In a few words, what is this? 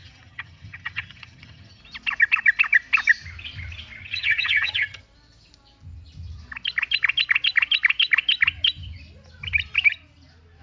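bulbul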